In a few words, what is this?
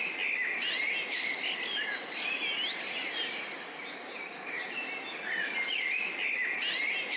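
birds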